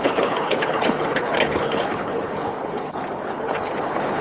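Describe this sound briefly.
Crisp packet crinkling in a person's hands: many quick crackles over a steady outdoor background hiss.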